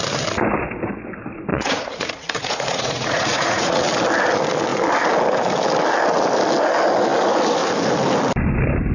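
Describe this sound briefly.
Skateboard wheels rolling steadily over asphalt, a continuous loud rolling grind, with a few short sharp clacks of the board.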